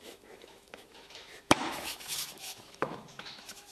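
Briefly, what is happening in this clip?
Handling sounds: a run of irregular knocks, clicks and rustles as a metal tool-cabinet drawer is pulled open and a plastic dial-caliper case is taken out and opened.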